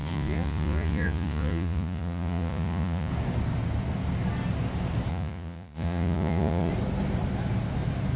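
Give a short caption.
Sports car engine idling with a deep, steady rumble.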